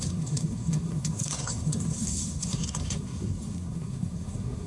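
Steady low engine and road rumble heard inside a slowly moving Jeep's cabin, with scattered light clicks and jingling rattles over it.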